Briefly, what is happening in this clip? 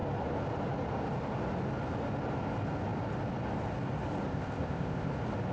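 Steady running noise inside a JR Hokkaido 789 series limited express motor car at an even speed: a dense, unbroken rumble of wheels on rail with a few faint steady tones above it, closed in by a tunnel.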